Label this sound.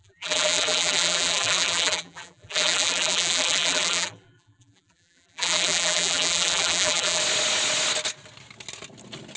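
impact wrench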